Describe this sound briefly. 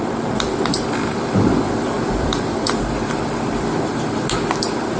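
Small plastic buttons on a Lamax X7.1 Naos action camera clicking as they are pressed to step through its menus: a dozen or so sharp little clicks, often in quick pairs, with short pauses between, over near-silent room tone.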